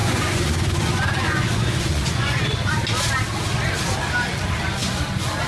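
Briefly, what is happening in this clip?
Busy street ambience: people talking in the background over a steady low rumble of traffic.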